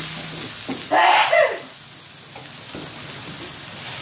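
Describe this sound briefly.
Food sizzling and crackling in oil on an electric grill plate, a steady frying hiss.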